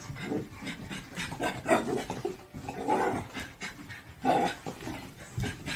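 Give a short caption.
Small dog panting and scuffling in rough play.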